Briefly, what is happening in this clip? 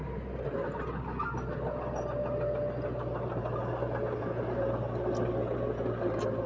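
Small crawler bulldozer's diesel engine running steadily as it pushes soil, with scattered clicks over the engine note.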